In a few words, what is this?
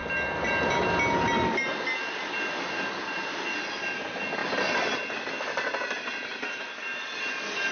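freight train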